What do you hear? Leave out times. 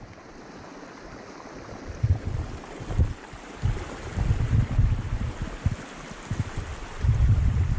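Rainwater running down a flooded forest trail as a steady rushing hiss. Low, irregular buffeting bumps on the camera microphone come and go over it.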